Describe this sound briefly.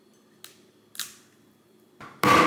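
A hammer striking a metal coconut-opener tool set on top of a young coconut. The strikes come in two bursts, each with a short ring-off, and a few lighter knocks fall between them. The coconut's shell is really hard and does not give.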